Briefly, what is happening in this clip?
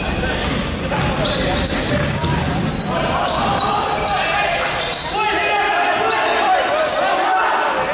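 A basketball game in a large echoing hall: the ball bouncing on the hardwood court throughout, with indistinct shouting from players and spectators.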